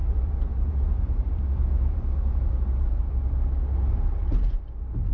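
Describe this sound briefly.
Cabin sound of a 1998 VW Jetta TDI driving along: the 1.9-litre turbo-diesel running at about 1,800–1,900 rpm under the steady low rumble of the road.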